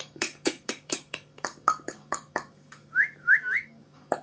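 A green pet parakeet chattering: a quick run of sharp clicks and chirps, about four a second, then three short rising whistles about three seconds in, then a few more sharp calls.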